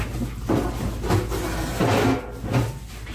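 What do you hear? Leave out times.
Unpacking noise: cardboard box flaps and plastic wrapping rustling, with irregular light knocks as plastic mesh baskets are lifted out and set down.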